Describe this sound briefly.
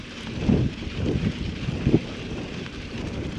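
Mountain bike rolling over a dirt trail: steady tyre noise and rattling of the bike over the rough ground.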